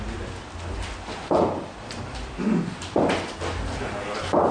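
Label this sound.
cricket ball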